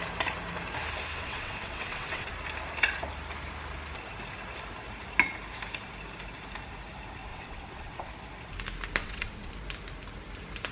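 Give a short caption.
Scattered clicks and knocks of kitchenware.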